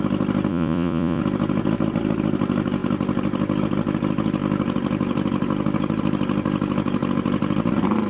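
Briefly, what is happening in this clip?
1994 Mariner 40 hp two-stroke outboard idling steadily on flushing muffs with the lower unit out of the water, warming up after a cold start.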